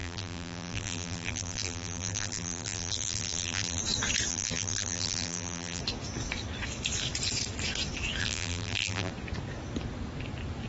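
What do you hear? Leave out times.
A tabby cat chewing and licking a soft pink sausage up close: faint, irregular small clicks and smacks of its mouth and tongue.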